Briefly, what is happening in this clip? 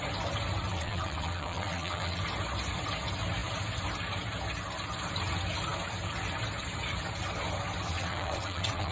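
Water from a handheld shower sprayer running steadily onto a wet cat's coat, a continuous rush of water over a steady low hum.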